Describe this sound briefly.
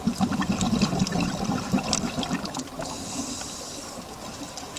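Scuba diver breathing through a regulator underwater.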